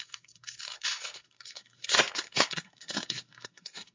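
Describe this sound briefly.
Packaging being torn and crinkled by hand as a sealed box of football trading cards is opened.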